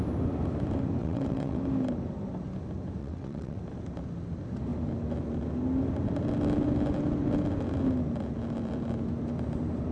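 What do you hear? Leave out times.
On board an MCI D4000 coach.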